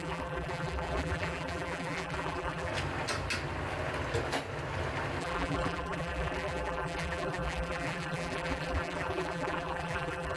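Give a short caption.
Aluminium saucepan of soy-sauce and mirin broth simmering under a foil drop-lid on a gas burner: a steady low bubbling and burner rush, with a few sharp clicks of chopsticks and a spoon against the foil and pan.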